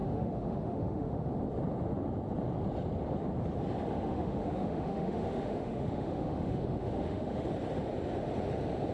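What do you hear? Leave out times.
Heavy surf breaking and washing up the beach, mixed with strong wind buffeting the microphone in a steady loud rush.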